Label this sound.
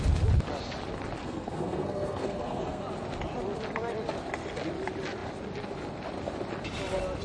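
street ambience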